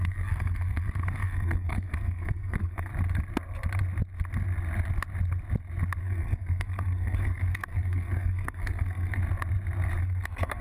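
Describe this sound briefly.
Mountain bike ridden over a rough grassy trail, heard through a camera clamped to its seat post: a steady low rumble of tyre and frame vibration, broken by frequent knocks and rattles from bumps.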